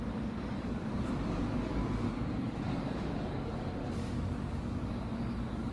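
Bus engines running with a steady low rumble, and a brief hiss about three and a half seconds in.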